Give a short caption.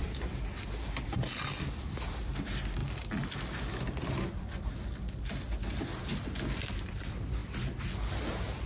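A hook-and-loop (Velcro) strap on a dog knee brace being worked.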